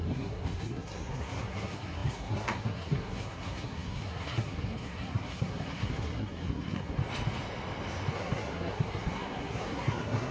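Freight train rolling past, a steady rumble with the wagons' wheels clattering irregularly over the rail joints.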